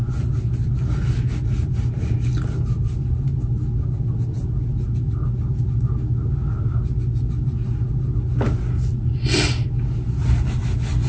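Makeup wipe rubbing over the face in faint scratchy strokes, over a steady low room hum, with one brief louder swish about nine and a half seconds in.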